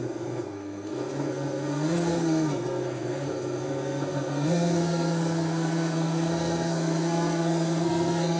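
Small 220–240 V mains axial fan running just after a few drops of oil were put into its bearing. Its hum wavers up and down in pitch twice, then settles into a steady tone about four seconds in.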